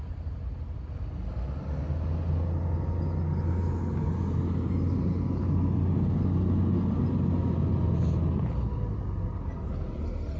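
Engine of a large Yale forklift running as it carries a long roll toward the flatbed trailer. Its low hum grows louder over several seconds and eases off near the end.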